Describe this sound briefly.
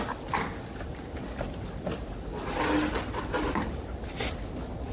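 Heavy black plastic tarpaulin liner being handled and unfolded on concrete: several sharp slaps and thumps as the folded sheet is moved and dropped, with rustling of the plastic in between.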